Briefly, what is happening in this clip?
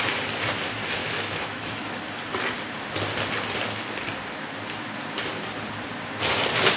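A large plastic bag of crisp crackers crinkling and rustling in irregular bursts as a hand rummages in it and pulls crackers out.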